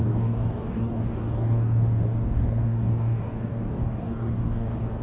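City street traffic with a steady low hum running under it.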